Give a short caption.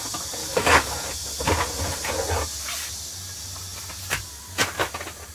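Plastic cassette tape cases clacking and knocking as they are handled and slid onto wooden shelves, in irregular clicks of varying loudness.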